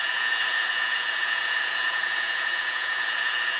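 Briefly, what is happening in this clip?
Wood lathe running steadily with a high whine and hiss as a goblet turning spins on it and is worked by hand.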